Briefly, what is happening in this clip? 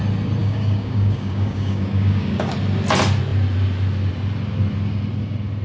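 Steady low hum under scattered knocks and clicks as a cake turntable and icing scraper are handled while smoothing buttercream.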